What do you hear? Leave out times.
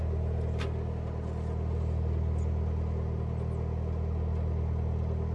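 Narrowboat diesel engine running steadily at cruising speed, an even low hum with a few brief, faint high chirps over it.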